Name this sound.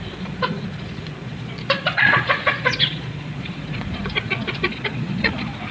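chicken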